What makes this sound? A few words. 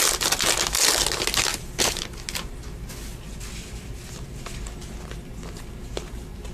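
card pack wrapper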